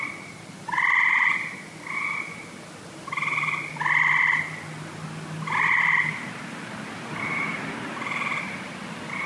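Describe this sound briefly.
Two animals in a tree calling over and over.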